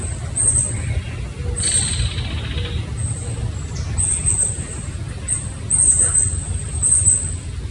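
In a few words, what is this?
chirping animal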